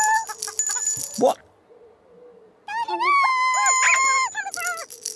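High-pitched, squeaky character voices with sliding pitch, topped by thin, bright ringing tones. They come in two bursts split by a second or so of near silence, and the second burst holds one long steady note.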